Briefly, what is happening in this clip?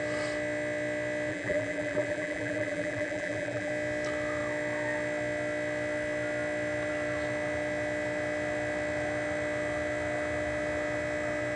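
Steady electrical hum made of several constant tones, unchanging throughout.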